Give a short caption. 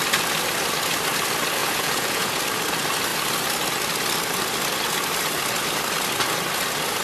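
A B-25J Mitchell bomber's twin Wright R-2600 Cyclone radial engines idling steadily on the ground.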